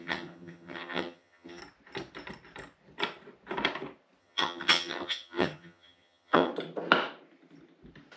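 Ratchet wrench clicking in short, uneven strokes, about two a second, as it turns the forcing screw of a ball joint press that is pressing a bushing out of an upper control arm.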